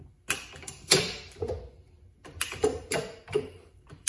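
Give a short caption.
Hilmor tube bender with its reverse bending attachment being worked to bend copper tubing.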